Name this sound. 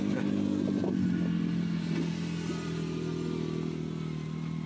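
engine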